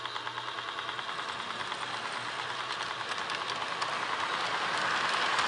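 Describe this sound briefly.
Lionel O gauge 0-6-0 toy steam locomotive and its cars rolling on three-rail track, a steady rattling of wheels on rail.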